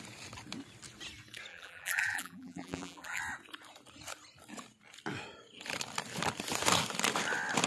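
Plastic snack packets and peanut shells crackling and rustling as they are handled and eaten, loudest in the last few seconds. A crow caws three times over it.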